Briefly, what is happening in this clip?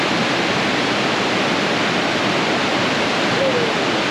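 Steady rush of water pouring over a river lock and dam.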